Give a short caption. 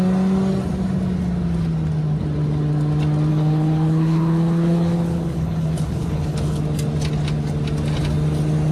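Mazda RX-7 FD's twin-turbo rotary engine heard from inside the cabin while driving, its sound sped up to one and a half times normal speed so it sounds higher-pitched. The engine note climbs and drops sharply at gear changes, slides down as the car eases off.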